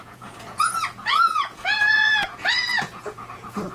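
German Shepherd puppy whining: four short high whines within about two seconds, each rising then falling in pitch, the third held longest.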